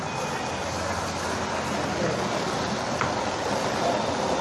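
Steady outdoor vehicle noise, with a short sharp click about three seconds in.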